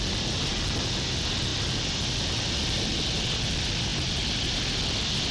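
Loud, steady rush of wind buffeting a body-mounted action camera's microphone on a fast, face-down zip-line ride, with a deep rumble underneath.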